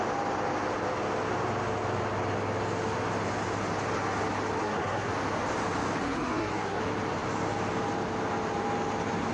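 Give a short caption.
Diesel construction machinery running steadily, with engine tones that rise and fall as the machines work over a constant drone.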